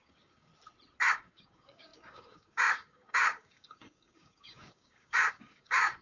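A crow cawing five times: one caw, then two quick pairs of harsh caws.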